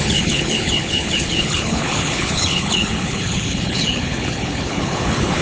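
A small bird chirping in a quick run of short high notes, then a few more chirps, over a steady low outdoor rumble. A single thump sounds near the end.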